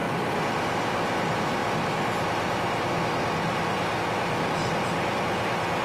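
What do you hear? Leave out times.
Passenger train moving close by with a steady rumble of wheels on rail.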